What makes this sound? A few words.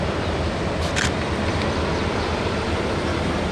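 ambient noise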